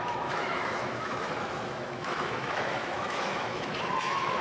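Ice hockey play in an arena: skate blades scraping the ice and sticks striking the puck, with a few short sharp knocks and some brief shouts.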